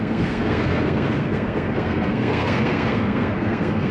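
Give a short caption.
Double-stack intermodal container cars of a BNSF freight train rolling past: a steady rumble of steel wheels on the rails.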